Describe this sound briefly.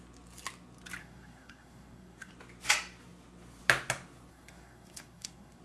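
An egg cracked into a bowl of cream cheese and mayonnaise and mashed in with a fork: scattered light clicks of the fork against the bowl.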